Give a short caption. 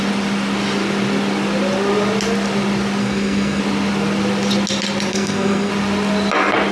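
A spoon clinking lightly against a plate and bowl while serving food: a few scattered light clicks.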